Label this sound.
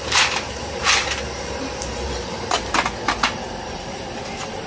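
mussel shells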